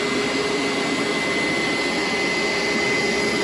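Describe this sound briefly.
Hoover SteamVac Dual V upright carpet cleaner running on a rug, a loud steady motor whine with a high tone held throughout.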